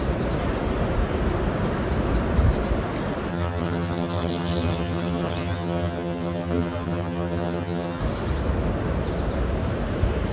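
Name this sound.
songbird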